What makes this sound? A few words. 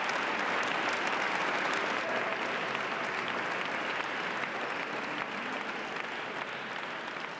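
applause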